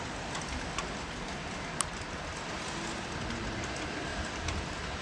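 Steady rain falling, with a few sharp drop ticks close by; the loudest tick comes a little before halfway.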